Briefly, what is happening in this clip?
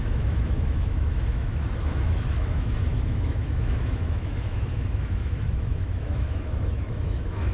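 Freight train rolling on the rails: a steady deep rumble of wheels and wagons with scattered clicks and a few brief squeals.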